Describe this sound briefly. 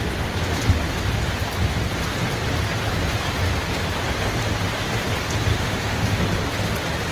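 Heavy rain falling steadily, with a continuous low rumble of thunder underneath.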